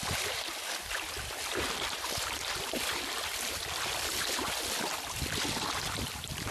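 Water splashing and sloshing around a person's legs as they wade through shallow seawater, in uneven steps with a few louder splashes.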